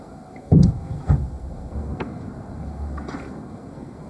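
Wooden canoe paddle strokes: two sharp splashes about a second in and half a second apart as the blade goes into the water, then quieter drips and a small knock.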